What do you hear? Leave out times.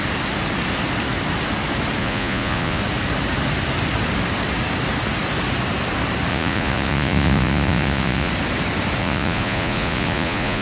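Heavy rain falling steadily, a dense even hiss.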